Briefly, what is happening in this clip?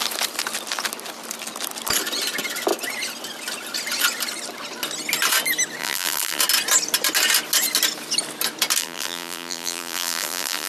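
Handling noise as a folded steel fire-pit stove is packed into a fabric carry case on gravel: rustling fabric and crunching stones, with scattered clicks and knocks.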